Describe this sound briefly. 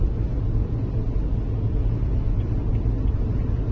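Car driving at highway speed, heard from inside the cabin: a steady low rumble of engine and tyre noise.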